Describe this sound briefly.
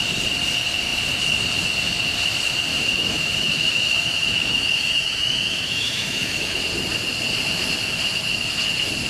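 F-16 fighter jets taxiing, their turbofan engines giving a loud, steady high-pitched whine over a low rumble.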